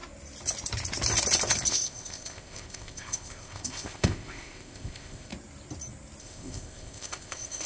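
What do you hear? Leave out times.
A dog shifting about on a folding lounge chair: scattered light clicks and jingles from its harness hardware and the chair frame.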